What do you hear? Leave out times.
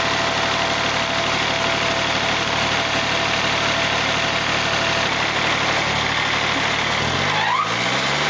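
Yanmar diesel engine of a Wood-Mizer LT40 Wide band sawmill running steadily.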